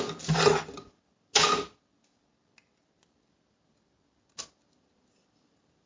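Handling noise as small parts are moved and knocked together: a clattering rustle lasting about a second and a half, a shorter one about one and a half seconds in, then a single sharp click about four and a half seconds in.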